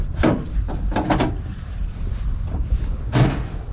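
Sheet-metal cover of a meter main enclosure clanking and clicking as it is handled and fitted: a handful of sharp knocks, the loudest about three and a half seconds in.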